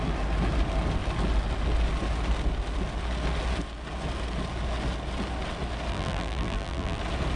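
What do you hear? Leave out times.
An emergency-vehicle siren in a slow wail.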